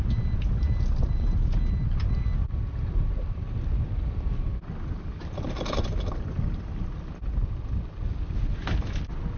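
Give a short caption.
Steady low rumble of wind on the microphone over a small fishing boat's running outboard, with about four sharp knocks from crab pots being handled on deck.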